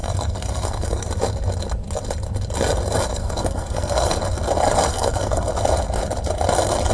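Rattling and crinkling of a clear plastic bag of embroidery floss skeins being handled and rummaged through, in uneven scratchy bursts over a low steady hum.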